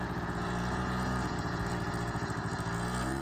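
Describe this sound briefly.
The snowmobile engine of a homemade riding lawnmower running steadily.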